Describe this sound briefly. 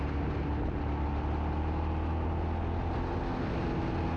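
A motor vehicle driving under way: steady engine and road noise with a heavy low rumble, the engine's pitch rising and falling as its speed changes.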